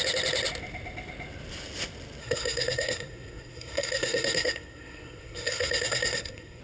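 Airsoft electric rifle firing on full auto in short bursts of rapid mechanical clicks, about a dozen shots a second. One burst is running at the start and stops about half a second in. Three more bursts follow, each under a second long, spaced about a second and a half apart.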